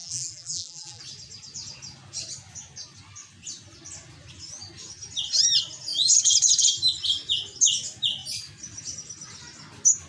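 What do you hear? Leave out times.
Sunbird (sogok ontong) singing.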